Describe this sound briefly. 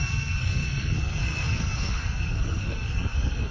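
A-10 Thunderbolt II's twin TF34 turbofan engines running with a loud high-pitched whine over a low rumble. The whine slowly falls in pitch and the sound fades a little as the jet moves away down the runway.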